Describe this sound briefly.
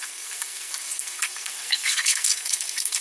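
Parts of an Evolution R210SMS+ sliding mitre saw being handled and fitted together during assembly: scattered clicks, knocks and rattles of metal and plastic parts.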